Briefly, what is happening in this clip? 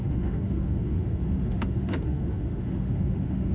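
Steady low rumble of a jet airliner's cabin in cruise flight.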